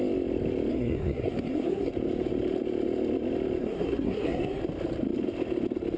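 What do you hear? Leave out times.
Dirt bike engine running under way on a rough trail, its note rising and falling with the throttle.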